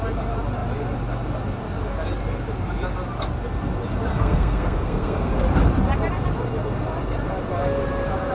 Soundscapes > Urban
AMBIENTE METRO / SUBWAY AMBIENCE
A souldfield recording of a short ride in Chilean subway.
SUBWAY, CHILE, SOUNDFIELD, AMBIENCE, METRO